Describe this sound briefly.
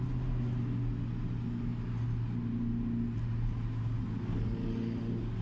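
Toyota Celica ST205's turbocharged four-cylinder engine and freshly repaired exhaust, a steady low drone heard inside the cabin while driving in slow traffic, the pitch shifting a little now and then with the throttle.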